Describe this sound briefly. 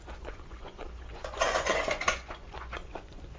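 Eating sounds from seafood stew: chewing and mouth noises, with many small clicks of chopsticks and scallop shells against the glass dish.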